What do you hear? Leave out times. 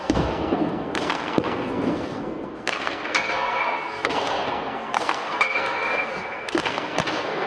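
Ice hockey pucks being shot: repeated sharp cracks of stick on puck and puck striking goalie pads, posts and boards, each ringing on in the echo of a large empty rink, with skate blades scraping the ice between shots.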